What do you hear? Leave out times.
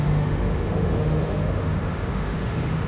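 Steady engine and road rumble of a moving car heard from inside the cabin, with city traffic noise around it.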